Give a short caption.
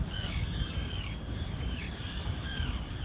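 Many seabirds calling over one another, a steady chorus of short high calls.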